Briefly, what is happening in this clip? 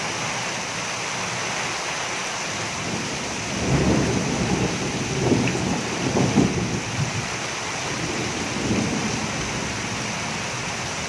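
Heavy rain pouring down steadily.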